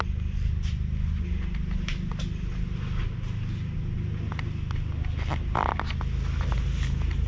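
Steady low machine hum, with scattered rustles and light scrapes over it; the loudest scrape comes about six seconds in.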